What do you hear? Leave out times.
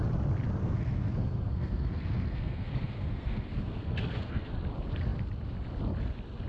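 Wind buffeting the microphone and a mountain bike rattling over rough trail on a fast descent, with scattered knocks from the wheels striking roots and stones.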